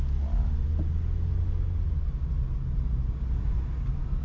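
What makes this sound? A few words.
car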